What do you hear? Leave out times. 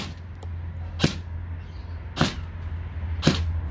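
MP5-style electric (AEG) blaster firing single shots.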